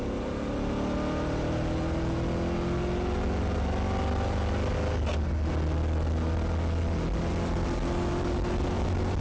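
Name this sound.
car engine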